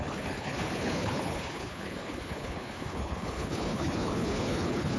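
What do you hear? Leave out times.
Atlantic surf: small waves breaking and washing up the sand.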